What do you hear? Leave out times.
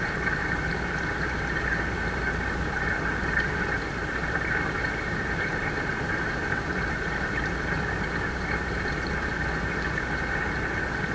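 Small waterfall pouring steadily into a koi pond, a constant splashing of falling water with a low hum beneath.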